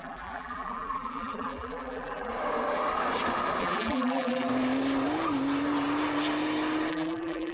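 2016 Honda NSX's twin-turbo V6 running hard as the car comes up to the camera and passes at speed. It is loudest about three and a half seconds in, when the engine note falls as the car goes by. As the car pulls away the note climbs slowly, then drops suddenly near the end.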